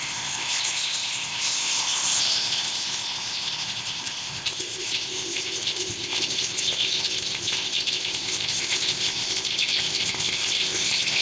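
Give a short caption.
Quail frying in hot oil in a pressure-cooker pot, a steady sizzle that builds as the oil heats.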